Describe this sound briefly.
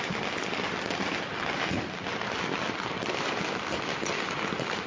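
Many fireworks and firecrackers going off across a city at once, a continuous dense crackling and popping with no pauses and no single bang standing out.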